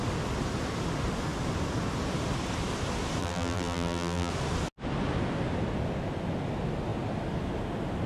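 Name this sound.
river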